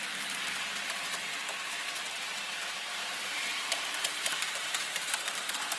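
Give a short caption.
N-scale model trains running round the track: a steady whir of their small locomotive motors and wheels, with many faint clicks as the wheels pass over the rail joints.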